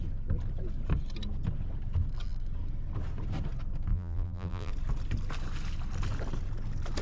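Outdoor sound on a small fishing boat: a steady low rumble with scattered clicks and knocks, and a denser hiss of fine rapid ticks from about four and a half seconds in.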